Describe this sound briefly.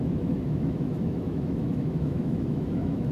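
Steady low cabin noise of a jet airliner in flight, the engines and rushing air heard from inside the cabin.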